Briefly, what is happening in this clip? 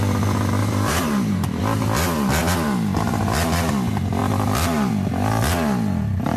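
Race-tuned 190 cc single-cylinder four-stroke engine of a Honda CG motorcycle, running through an aftermarket exhaust. It idles steadily.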